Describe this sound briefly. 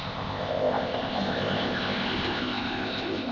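City tram running along its street-level rails toward the listener and passing close by.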